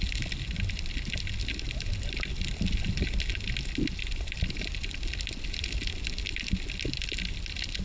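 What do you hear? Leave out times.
Underwater sound picked up through a camera's waterproof housing: a muffled low rumble of moving water with a constant crackle of small clicks, and a few louder knocks now and then.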